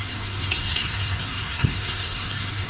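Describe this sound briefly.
Onions, sea samphire and chickpeas sizzling steadily in a frying pan while ground spices are stirred in. A few sharp clinks and knocks come from the spoon, pan and spice jars.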